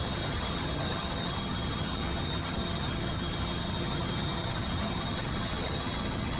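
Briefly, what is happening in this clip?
Steady, unchanging low drone of ship engines and ventilation machinery, with a thin high whine held on one pitch above it.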